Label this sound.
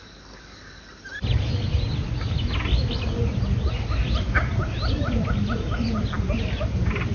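rabbit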